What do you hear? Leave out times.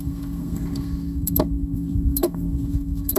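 Sharp metallic clicks and clinks at irregular intervals from a socket wrench being worked on the 12 mm mounting bolts of a serpentine belt tensioner, over a steady low hum.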